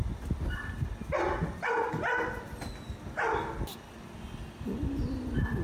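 A dog barking four times in short, sharp barks, three close together and one after a short gap, followed by a low steady drone.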